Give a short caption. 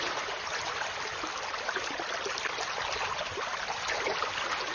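Shallow rocky stream flowing over stones: a steady trickling and splashing of water, mostly high and hissy with little low rumble.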